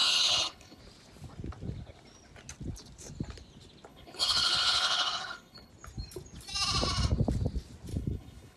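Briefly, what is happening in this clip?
Lambs bleating.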